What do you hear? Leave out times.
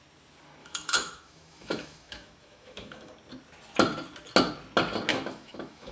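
A screwdriver working at the mounting screws of a wall dimmer switch, with small metal clicks and scrapes, as the switch is loosened and pulled out of its electrical box.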